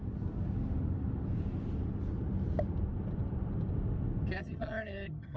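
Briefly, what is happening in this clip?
Steady low road rumble inside a moving car's cabin, from tyres and engine at road speed.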